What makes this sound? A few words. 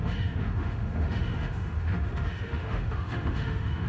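steam train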